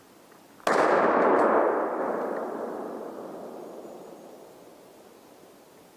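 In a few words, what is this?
rifle shot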